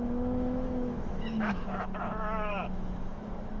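Jaguar F-Type's V6 engine heard from inside the cabin, holding a steady note, then dropping to a lower steady note about one and a half seconds in, over tyre noise on a wet road. A man laughs over it.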